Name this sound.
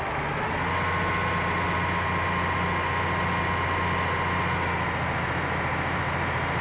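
motor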